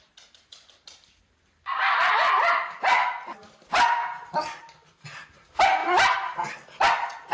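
Miniature schnauzer barking in play: a run of about ten loud, sharp barks that starts about one and a half seconds in, the first few running together.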